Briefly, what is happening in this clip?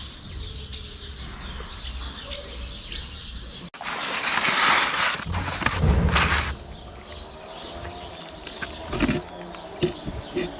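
Small birds chirping in the background.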